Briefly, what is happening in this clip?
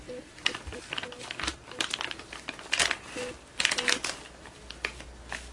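A clear plastic disposable piping bag crinkling in several bursts as it is handled and a metal piping tip is pushed into it.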